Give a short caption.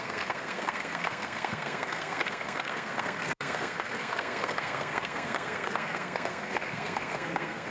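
Crowd applauding.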